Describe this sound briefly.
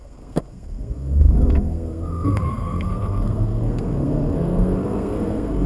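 BMW car engine accelerating hard from a standstill, heard from inside the cabin. A few clicks.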